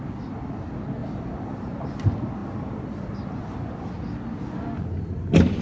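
Vehicle engines running steadily, with a fainter sharp crack a little after one and a half seconds in and a single loud bang near the end.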